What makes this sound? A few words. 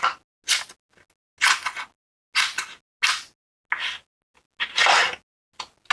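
scissors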